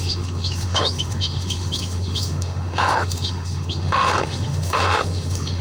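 Newly hatched chicks peeping: short, high, rising cheeps, several a second at first and sparser later. A few short, louder rustles come as a hand lifts and moves them about in the straw nest.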